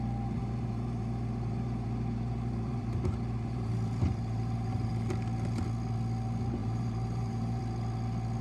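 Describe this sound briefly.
Bobcat 325D mini excavator's diesel engine running steadily while the machine slews and works its arm, with a thin steady whine over the engine note.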